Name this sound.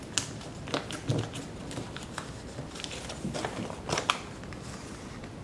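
paper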